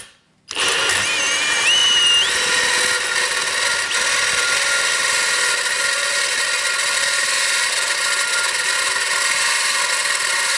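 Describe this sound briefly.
Cordless drill driving a bi-metal hole saw into a stainless steel plate. It starts with a few knocks and short bursts.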